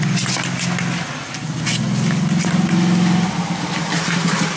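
A puppy's claws clicking on a wooden floor as it walks, a string of irregular sharp clicks over a steady low hum.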